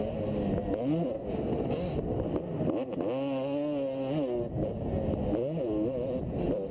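Motocross dirt bike engine heard close up from the rider's helmet, revving hard and falling back several times as the throttle is worked and gears change through a turn and down a straight.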